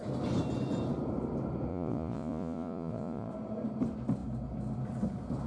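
Nottingham Express Transit tram running along its rails: a loud, steady rumble of wheels and running gear. It sets in abruptly a moment after the start.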